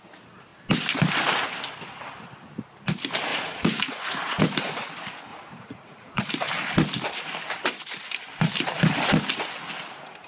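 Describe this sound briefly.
Gunfire on an outdoor shooting range.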